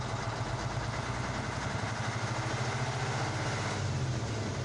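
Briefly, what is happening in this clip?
Praga V3S military truck's air-cooled Tatra six-cylinder diesel running under way, heard from inside the cab.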